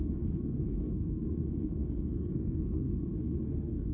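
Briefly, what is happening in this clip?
Cabin noise of a Boeing 737-700 taxiing: its CFM56 engines at low thrust and the rolling airframe make a steady low rumble, with a faint steady whine above it.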